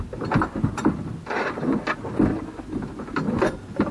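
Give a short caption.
Irregular clicks, knocks and rustling as a CB radio and its mounting bracket are handled and fitted against the overhead console in a truck cab.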